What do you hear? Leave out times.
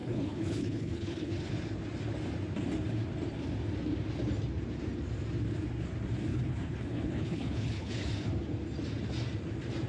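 Loaded container wagons of a freight train rolling past at trackside: a steady low rumble of steel wheels on rail.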